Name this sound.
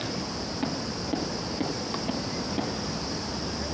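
clicks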